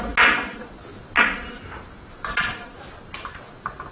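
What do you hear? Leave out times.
Billiard balls clicking together during a shot, each click with a short ring.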